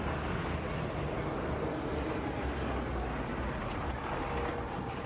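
Road traffic: a steady rumble and hiss of vehicles passing on a road.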